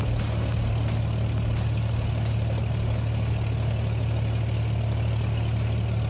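Diesel engine of a motorised abra, a wooden water taxi, running steadily underway, a deep constant hum.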